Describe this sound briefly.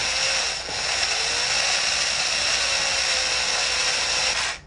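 Electric drill boring a hole into the projector's metal lamp housing frame.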